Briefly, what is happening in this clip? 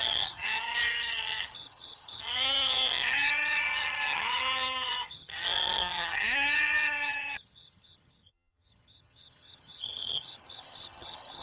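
Frogs calling in repeated runs of rising-and-falling croaks over a steady, pulsing chorus of crickets and other insects.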